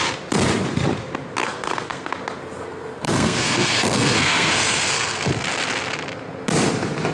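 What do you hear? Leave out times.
Aerial firework shells bursting in a rapid series of sharp bangs, often several in quick succession.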